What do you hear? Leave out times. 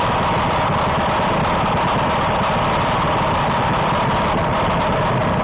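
Briggs & Stratton LO206 four-stroke go-kart engines idling steadily on the grid, very loud and close to the microphone, with no revving.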